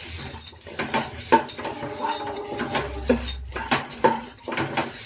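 A spatula stirs and scrapes roasted coriander seeds, dals and curry leaves around the inside of a pressure cooker. The sound is a run of irregular scrapes and knocks against the pot's metal, some of them ringing briefly.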